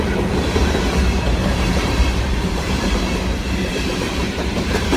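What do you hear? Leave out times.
A long freight train of open-top cars rolling past at close range: a steady rumble of steel wheels on rail, with an evenly repeating clickety-clack as the cars' wheels pass.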